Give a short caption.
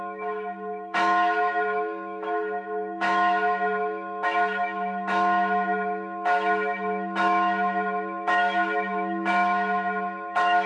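The 1899 bronze bell with strike note f', 110 cm across and cast by M. & O. Ohlsson of Lübeck, swinging and ringing alone, heard close up in the belfry.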